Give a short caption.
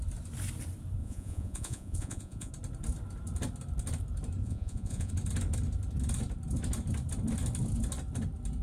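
Tram running on its rails, heard from on board.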